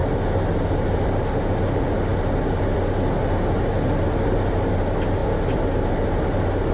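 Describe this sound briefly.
Cessna 208 Caravan's PT6A turboprop engine and propeller heard inside the cockpit as a steady drone through the flare, touchdown and landing roll.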